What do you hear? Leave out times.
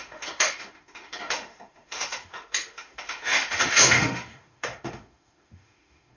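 Metal frame rails and brackets of a lawn cart knocking and clattering against each other and against the cart's plastic tub as they are handled and fitted. The knocks come irregularly.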